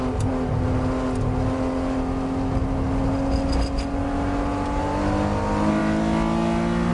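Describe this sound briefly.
1975 Porsche 911 2.7 Carrera's air-cooled flat-six engine racing under hard load.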